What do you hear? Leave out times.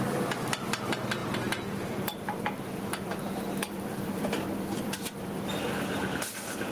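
Dosa sizzling on a hot flat iron griddle as vegetable masala is spread over it, with scattered sharp clicks and a steady low hum underneath.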